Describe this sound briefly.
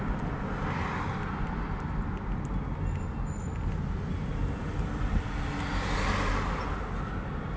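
A car driving in city traffic: a steady low rumble of road and engine noise.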